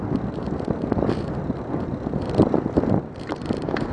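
Wind on the microphone of a bicycle-mounted camera while riding, with tyre and road noise and scattered short rattles and clicks from the bike.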